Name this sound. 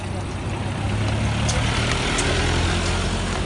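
vehicle engine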